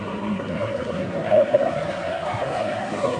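Tokyu 7700 series electric train pulling away from a station, its VVVF inverter and traction motors giving a whine that rises steadily in pitch as it accelerates, drops back and climbs again near the end, over the rumble of the wheels.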